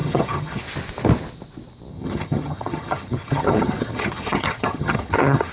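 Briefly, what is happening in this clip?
Irregular knocks, taps and rustling of someone moving about and handling things on a carpeted floor close to the microphone.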